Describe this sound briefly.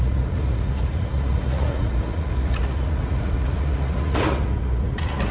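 Steady low rumble of a berthed car ferry's diesel engines and machinery.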